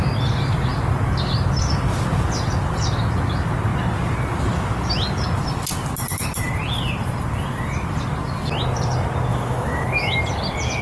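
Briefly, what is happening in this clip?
Small birds chirping and singing in many short calls over a steady low hum, with a few sharp clicks.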